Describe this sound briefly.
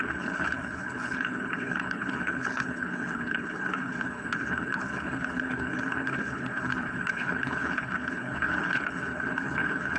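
Wheels of a dog-pulled rig rolling over a tarmac path, heard from a handlebar-mounted camera.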